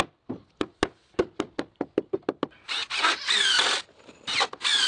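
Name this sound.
hammer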